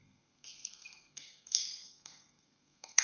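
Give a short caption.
Small hollow plastic toys set down one after another on a hard tiled floor.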